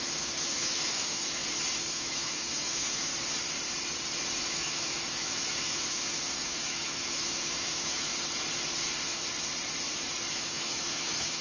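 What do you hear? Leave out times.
Eastwood Versa Cut 60-amp plasma cutter cutting through a rusty steel truck frame: a steady, loud hiss of air and arc.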